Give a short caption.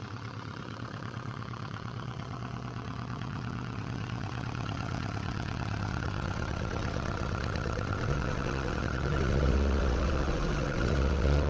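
Mercedes-Benz OM615 four-cylinder diesel idling.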